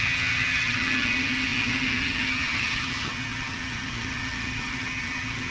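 Suzuki Cultus three-cylinder engine idling steadily after a cold morning start, its raised cold-start idle slowly coming down as the engine warms up.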